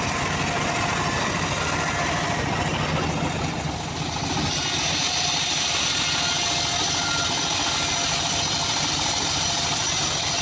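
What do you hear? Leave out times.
Homemade bandsaw mill running steadily as its blade rips teak boards.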